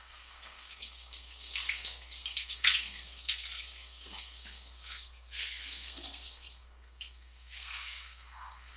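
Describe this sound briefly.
Shower running, water spraying and splashing onto a person's head and body.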